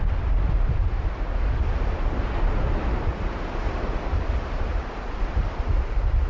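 Sea surf washing on a beach, a steady hiss of waves with gusty wind rumbling on the microphone.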